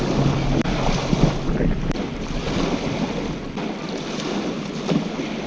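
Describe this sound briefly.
Gusting wind buffeting the microphone over the wash of small waves on the shore.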